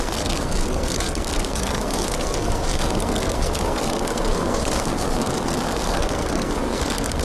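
Wind-driven Strandbeest walking on sand, its plastic-tube legs and joints clattering with many quick irregular clicks, over a heavy rumble of wind buffeting the microphone.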